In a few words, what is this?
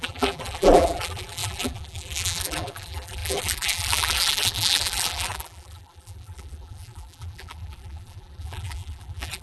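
packaging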